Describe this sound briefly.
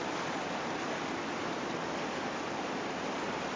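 Whitewater rapids pouring over and around boulders: a loud, steady rush of churning water with no let-up.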